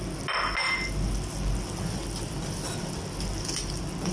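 A stirring utensil clinks twice against the pan about half a second in, and the second clink rings briefly. Fainter stirring follows as the fried cassava pieces are turned in the cooked-down sugar syrup.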